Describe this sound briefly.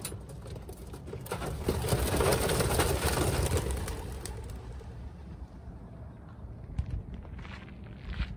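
A flock of racing pigeons taking off from a release crate, many wings flapping together.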